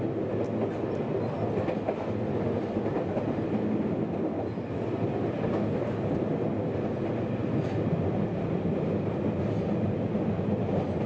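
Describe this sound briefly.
Running noise heard from inside a moving JR Kyushu electric train.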